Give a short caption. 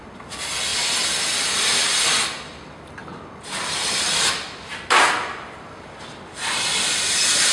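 A 200 mm steel drywall blade is scraped along a flat joint, spreading and feathering joint compound by hand.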